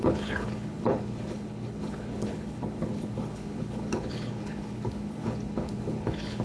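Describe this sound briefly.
Metal wire whisk stirring thick pancake batter in a glass bowl.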